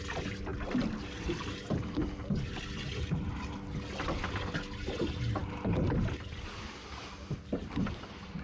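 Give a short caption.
Water sloshing, trickling and slapping against a fishing boat's hull, with scattered knocks and splashes, over a steady low hum from a motor or pump.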